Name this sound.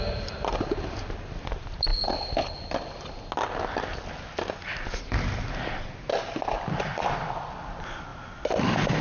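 footsteps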